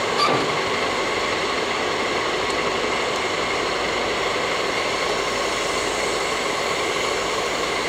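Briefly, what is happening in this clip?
DD51 diesel-hydraulic locomotive running steadily at low speed as it hauls rail-carrying flatcars past.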